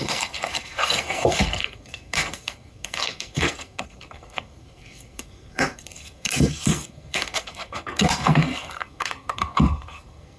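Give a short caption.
Paper being handled: irregular rustling, crinkling and tearing of paper scraps and sheets, with scattered short sharp taps.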